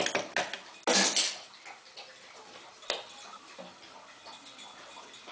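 Wooden toy trains clacking and knocking against each other and a wooden tabletop as they are pushed and handled: a quick cluster of knocks, a louder clatter about a second in, then a couple of single clicks.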